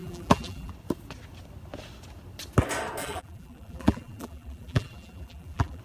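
Basketball bouncing on an outdoor hard court: about seven sharp single bounces, spaced roughly a second or less apart.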